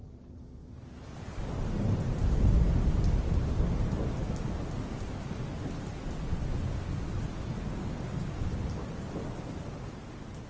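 Heavy rain pouring down, coming in about half a second in, with a deep rumble of thunder that swells around one and a half to three and a half seconds in and then gives way to the steady downpour.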